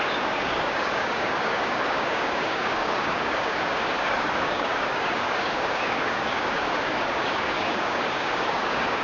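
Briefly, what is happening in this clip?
Mountain creek water flowing: a soft, steady rush with small scattered splashes.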